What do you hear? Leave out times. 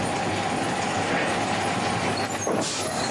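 Sawmill lumber conveyor running, its chains and lugs dragging rough-sawn boards along a metal deck: a loud, steady mechanical clatter broken by frequent clanks of boards and metal. A steady whine comes and goes over it.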